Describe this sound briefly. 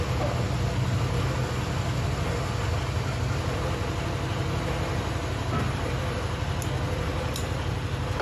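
Metal lathe running steadily with a low hum while a tool cuts a large spinning steel disc.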